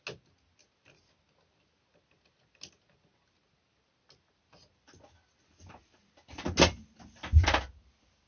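Scattered light clicks and knocks of plastic parts being handled inside an opened wall-mounted air conditioner unit, with a louder clatter of knocks about six and a half seconds in.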